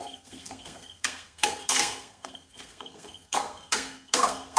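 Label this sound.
spoon and pan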